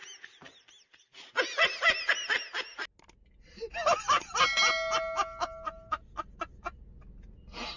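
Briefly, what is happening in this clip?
A man laughing hysterically in repeated fits, with short breaks between them.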